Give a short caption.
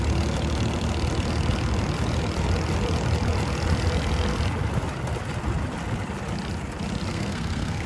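Go-kart's Harbor Freight Predator 212 single-cylinder four-stroke engine running as the kart is driven, heard close from the seat.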